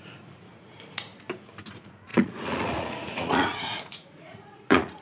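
Screwdriver clicks, knocks and scrapes on the plastic casing of a twin-tub washing machine as its front screws are undone. The sharpest knocks come about two and four and a half seconds in, with a rougher stretch of handling between them.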